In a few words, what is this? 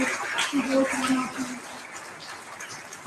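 applause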